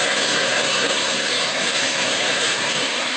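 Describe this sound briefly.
Claas Jaguar 960 self-propelled forage harvester running under load while chopping standing corn and blowing silage out of its spout.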